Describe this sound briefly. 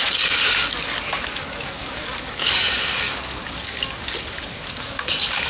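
Wet squelching and smearing of raw pork ribs being rubbed and turned by hand in a pan of chopped spice marinade, in several short bursts. Insects buzz steadily behind.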